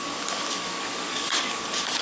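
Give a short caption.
Paper rustling and crinkling as a sheet is folded and creased by hand.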